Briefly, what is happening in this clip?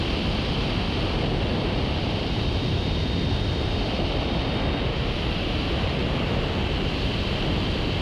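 Steady rush of wind over an action camera mounted on the wing of a Fox glider in flight. There is no engine, only airflow noise at flying speed.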